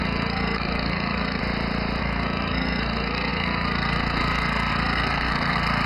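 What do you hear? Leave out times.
Diesel engine of a vacuum slurry pump unit running steadily under load while the pump discharges water through its hose.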